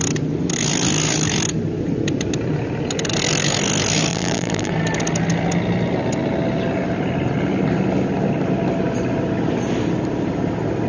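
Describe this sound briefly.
An engine running steadily with a low, even drone.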